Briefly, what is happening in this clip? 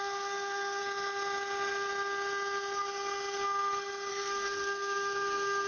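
CNC router spindle cutting and engraving a pattern into a board. It gives a steady, unbroken whine with overtones over a hiss of cutting.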